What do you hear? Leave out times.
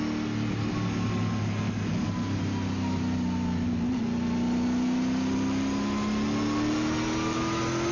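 Race car engine heard from inside the car's cabin while lapping a circuit.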